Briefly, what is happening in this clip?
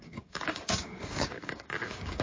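Irregular small clicks, taps and scraping, with stretches of rustling, from hands and a pointed tool working a micro servo and its wires in a foam wing's servo bay.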